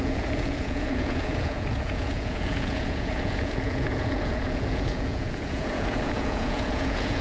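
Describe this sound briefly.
Mountain bike riding at speed: wind buffeting the microphone and the tyres humming and rumbling on the track.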